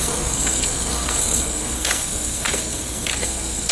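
Insects buzzing and chirring in a steady high drone, with sharp footsteps on a dirt road about once every half-second to second.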